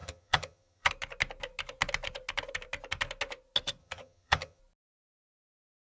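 Computer keyboard typing in quick runs of keystrokes with short pauses, stopping about four and a half seconds in.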